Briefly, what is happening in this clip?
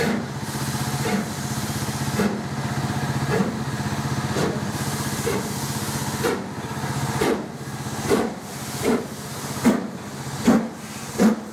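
Stanier Black 5 4-6-0 steam locomotive pulling away with its train. Steam hisses throughout from the open cylinder drain cocks.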